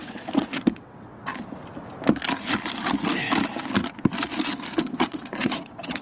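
A baiting spoon stirring a mix of pellets, boilies and sweetcorn in a bait bucket: irregular rattling and scraping clicks of the baits against the spoon and bucket, with a short lull about half a second in.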